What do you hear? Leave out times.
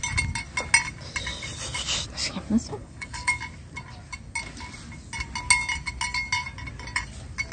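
Water buffalo grazing close by: irregular tearing and crunching as it crops and chews grass. A faint high ringing tone comes and goes throughout.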